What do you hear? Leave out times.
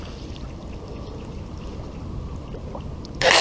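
A hooked pike on a spinning lure thrashing at the surface close in.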